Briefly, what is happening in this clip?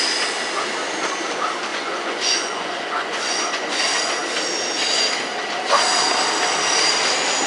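Passenger train wheels squealing on the rails, with rapid clicks from wheels running over rail joints.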